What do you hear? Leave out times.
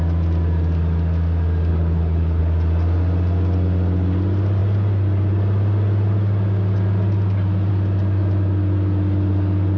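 Diesel engine of a John Deere logging machine running steadily.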